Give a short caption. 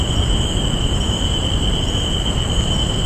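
Nocturnal forest insect chorus: two steady, shrill high-pitched trills over a low hiss, with a few faint ticks.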